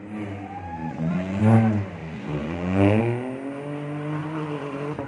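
Rally car's engine revving hard through a hairpin. The note climbs to a loud peak about one and a half seconds in, drops sharply, climbs again to a second peak a second later, then holds a steadier, slowly falling note as the car pulls away.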